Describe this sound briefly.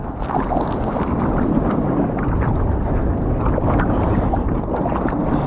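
Sea water sloshing and splashing around a surfer paddling on a surfboard, close to the microphone of a water-level camera, with some wind buffeting.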